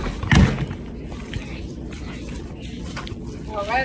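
Handling of a plastic glue bottle at a tabletop: one sharp knock about half a second in, then faint rustles and small taps.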